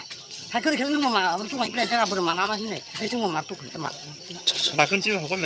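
A woman's voice crying aloud, in rising and falling wailing phrases broken by short pauses.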